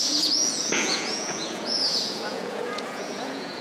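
Small birds chirping with short, high, repeated calls, loudest in a burst at the very start, with one sharp click about a second in. A murmur of voices runs underneath.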